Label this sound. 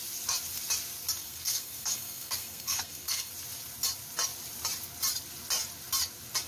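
frying food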